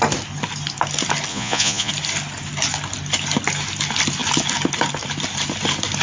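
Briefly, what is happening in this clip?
Metal spoon beating a thick egg-white and starch batter in a stainless steel bowl: rapid, irregular clicks and clinks of the spoon against the bowl.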